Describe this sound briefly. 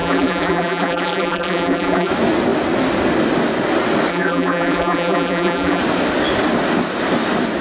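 London Underground train running through a tunnel: a steady rumbling roar of wheels on rail.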